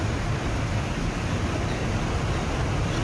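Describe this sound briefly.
Water spilling over a small concrete weir into a pond, a steady rushing splash.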